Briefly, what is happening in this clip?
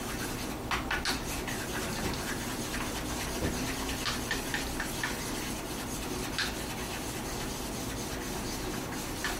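Chopsticks beating eggs in a small bowl.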